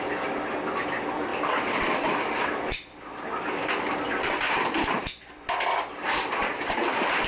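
A cardboard shipping box being opened by hand: cardboard scraping, rustling and tearing, with scattered knocks. The sound drops off briefly twice.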